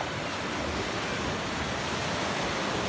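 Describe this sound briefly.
Small sea waves breaking and washing in over shallow water: a steady rushing surf.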